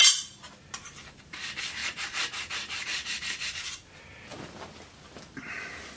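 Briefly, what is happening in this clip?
Steel card scraper, held square in a wooden block, rubbed back and forth on a 1200-grit diamond sharpening stone to hone its edge. There are two runs of quick rasping strokes with a brief louder scrape between them.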